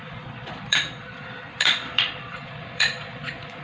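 Metal spoon clinking and scraping against a glass bowl as condensed milk is scraped out into a pan of boiling milk: about five sharp clinks spread over a few seconds, over a faint steady low hum.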